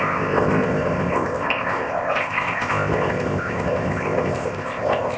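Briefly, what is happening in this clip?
Tap water running into a sink with irregular splashing as soap lather is rinsed off a face; the water starts suddenly.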